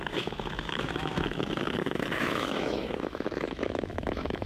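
Ice skate blades scraping and crackling over rough outdoor lake ice as skaters stride, with a louder rushing stretch about two to three seconds in.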